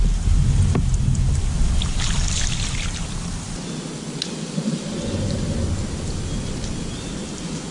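Steady low rumble with water splashing and a few sharp clicks of rod and reel, while a small fish is reeled in and swung up onto a kayak.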